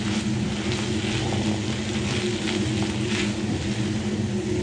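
Githeri with beef and tomato gravy sizzling in a frying pan, with a spatula stirring and scraping through the beans and maize.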